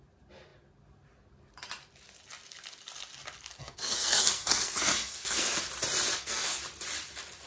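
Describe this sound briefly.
Crinkling and rustling handling noise with many small crackles.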